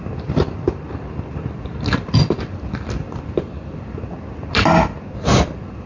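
Eating at the table: a metal fork clinking and scraping on a ceramic plate, a few short sharp clinks, then two louder scrapes a little past four and five seconds in.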